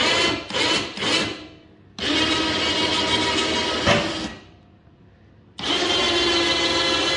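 Harbor Freight Badland electric winch motor on the ATV rack working the snow plow's lift cable: three quick bumps, then two steady runs of about two seconds each with a short pause between them, a steady whine.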